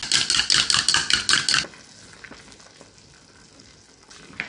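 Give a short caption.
Home kitchen handling sounds.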